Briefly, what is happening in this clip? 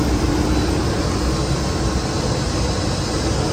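Steady airport ramp noise, a loud even rush with a low hum, from aircraft and ground equipment around the engine during oil servicing.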